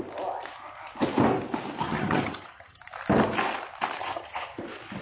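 Cardboard toy box being handled and a plastic-wrapped pack of small tubs pulled out of it: irregular rustling and crinkling of plastic and cardboard, with two louder knocks about a second in and past two and a half seconds in.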